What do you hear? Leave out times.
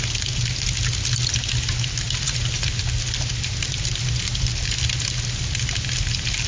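Wood fire crackling in a fireplace: a dense, steady stream of small pops and crackles over a constant low rumble.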